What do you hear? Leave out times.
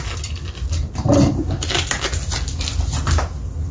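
Bubble wrap and packing tape rustling and crinkling as they are cut with a box cutter and peeled away, with scattered sharp clicks and crackles.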